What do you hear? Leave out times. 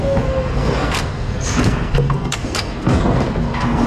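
Oreca LMP2 race car's engine running at a steady idle.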